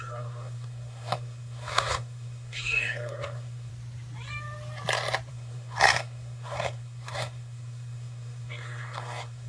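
A domestic cat meows four times, each meow a separate drawn-out call. Between the meows come short brushing strokes through hair, the loudest about five and a half seconds in.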